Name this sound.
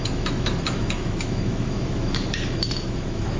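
hammer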